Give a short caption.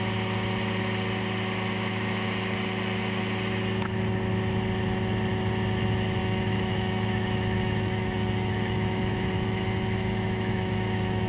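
Ultralight flying-boat trike's engine and propeller running steadily in flight.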